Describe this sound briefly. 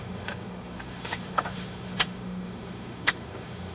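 Steady high-pitched insect drone over a low background hum.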